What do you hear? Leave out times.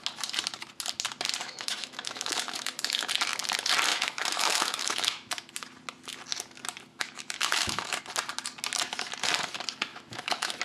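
Plastic shrink wrap and a card-pack wrapper crinkling and crackling irregularly as they are peeled and torn open by hand.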